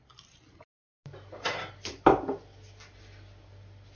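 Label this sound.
espresso machine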